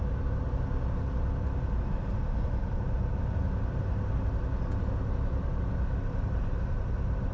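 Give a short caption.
Volvo semi truck's diesel engine and tyres giving a steady low drone while driving down the road, with a few faint held tones above it and no change in speed.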